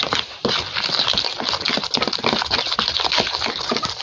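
Wooden spoon beating thick cake batter in a plastic bowl: quick, irregular scrapes and taps against the bowl, with wet squelches from the batter.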